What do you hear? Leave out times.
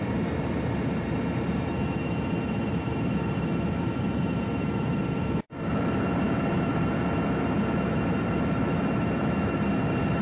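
Helicopter in cruising flight heard from inside the passenger cabin: a loud, steady drone of engines and rotor.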